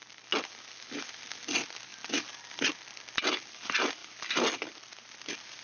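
Metal spatulas scraping and tossing fried rice in a large metal wok, in short strokes about twice a second.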